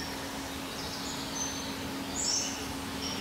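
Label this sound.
bird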